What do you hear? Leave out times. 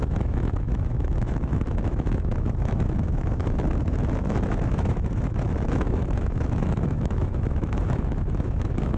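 Steady wind roar on the microphone of a camera mounted on a moving motorcycle cruising at road speed, with the motorcycle's running and road noise mixed in underneath.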